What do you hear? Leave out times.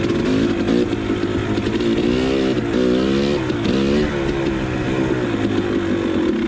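KTM 300 two-stroke dirt bike engine being ridden, its pitch rising and falling over and over with the throttle.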